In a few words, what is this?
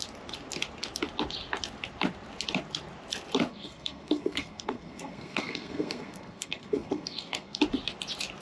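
sparrow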